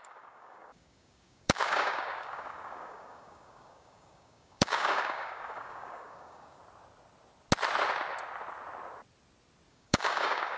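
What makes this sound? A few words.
pistol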